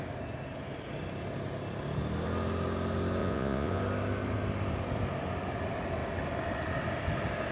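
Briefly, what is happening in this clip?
Road traffic at a busy intersection: a steady hum of passing vehicles.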